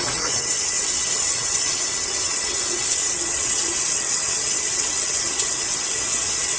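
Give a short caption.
Gas welding torch flame hissing steadily as aluminum filler rod is melted into a motorcycle engine case.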